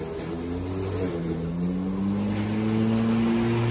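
Greenworks 20-inch 12-amp corded electric lawnmower running while cutting grass: a steady motor hum whose pitch rises slowly over the second half and grows a little louder near the end.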